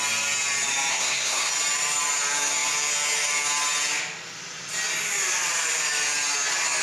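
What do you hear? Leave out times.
Steady, loud hissing machine noise.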